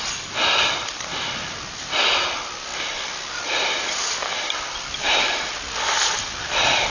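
A hiker breathing hard on a steep uphill climb, a loud breath every second or so.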